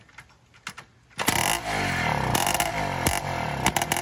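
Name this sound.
motorcycle engine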